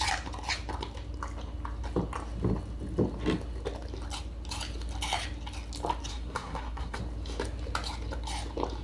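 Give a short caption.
A golden retriever eating from a bowl: irregular clinks and knocks of the bowl as it eats.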